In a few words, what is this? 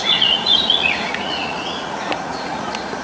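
bird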